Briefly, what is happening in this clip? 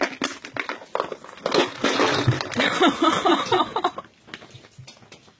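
Puppies play-fighting: scuffling and clicking of paws and bodies on the mat.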